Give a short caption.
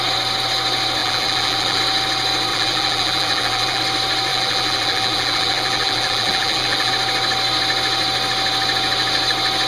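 Metal lathe switched on and running steadily, its motor and gearing giving a steady whine.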